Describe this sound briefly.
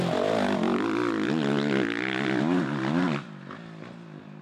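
Honda TRX250R two-stroke quad engine revved hard and eased off again and again as it is ridden round a rough track, its pitch climbing and falling, with loud bursts of throttle and quieter stretches between.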